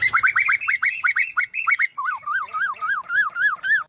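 Asian koel calling: a fast run of short rising-then-falling notes, about seven a second, that drops lower in pitch and slows a little about halfway through.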